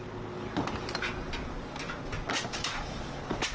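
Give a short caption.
Antique hard-candy chopper clacking as a rope of hot orange candy is fed across its grooved rollers and chopped into small pieces. It makes irregular sharp knocks, sometimes two or three close together, over a steady hum.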